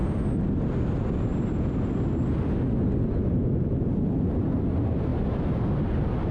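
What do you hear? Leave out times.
Loud, steady rush of air over the microphone of a BASE jumper in freefall.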